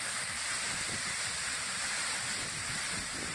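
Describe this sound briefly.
Waterfall pouring in a steady, unbroken hiss of falling water.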